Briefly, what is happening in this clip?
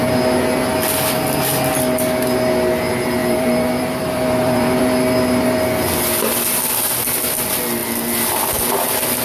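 Shark Navigator upright vacuum running with its brush roll on carpet, a steady motor hum and whine. The fine, crunchy dirt it picks up crackles through it in bursts.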